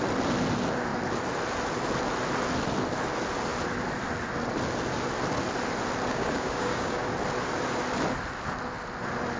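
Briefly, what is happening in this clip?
Turnigy Park 450 brushless electric motor spinning an APC 9x6E propeller on a HobbyZone Super Cub RC plane, a steady whine heard through wind noise on the onboard microphone.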